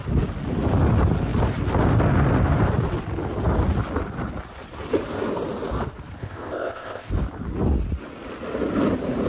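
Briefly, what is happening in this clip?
Wind buffeting the microphone of a skier's camera during a downhill run, mixed with skis hissing and scraping over packed snow. The noise swells and fades unevenly throughout.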